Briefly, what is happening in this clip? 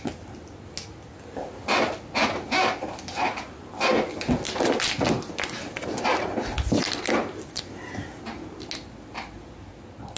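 Laffy Taffy candy wrapper crinkling in the hands as it is handled and twisted.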